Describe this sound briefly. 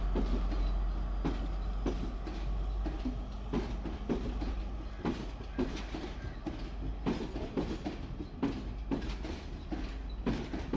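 Sri Lanka Railways diesel power set passing close at speed, its coach wheels clicking in a steady rhythm over the rail joints.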